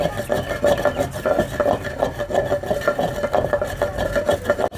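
Long wooden pestle grinding fennel seeds and green cardamom in a clay kundi mortar, a steady run of scraping and knocking strokes several times a second as the seeds are worked to a powder for sardai.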